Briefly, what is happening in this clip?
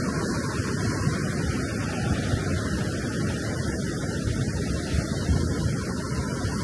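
Ocean surf washing onto the beach, a steady low rush of noise.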